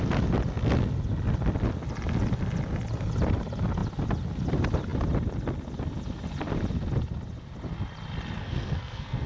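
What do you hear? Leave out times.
Mi-8 transport helicopter lifting off and flying away.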